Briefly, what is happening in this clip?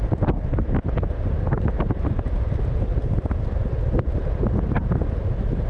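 Heavy wind buffeting the microphone of a camera on an electric scooter moving at around 40 to 55 km/h: a loud, steady, deep rush, broken by frequent small clicks and knocks.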